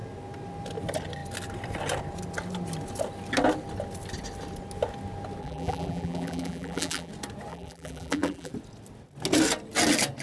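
Hydraulic floor jack being let down with a Proton Wira's fuel tank on its saddle: a thin steady whine with scattered knocks, which stops about seven and a half seconds in. Near the end comes a run of loud knocks and scrapes as the tank is lowered onto the ground.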